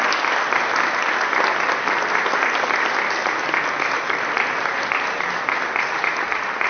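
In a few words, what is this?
applause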